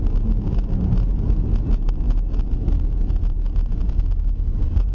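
Steady low rumble of a moving car's engine and road noise, heard from inside the cabin by the dashcam.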